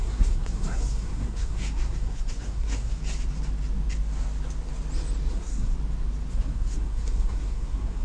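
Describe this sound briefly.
Hake brush dabbing and stroking on watercolour paper: a run of many short brushing strokes, over a steady low hum.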